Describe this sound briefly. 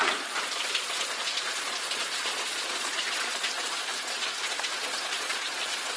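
Heavy rain falling steadily on the ground and surfaces.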